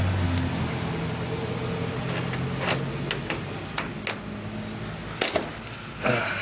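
Pliers working a hose clamp onto the lower radiator hose at the thermostat housing: a scattering of sharp clicks and knocks over several seconds, with a short scrape near the end, over a low steady hum.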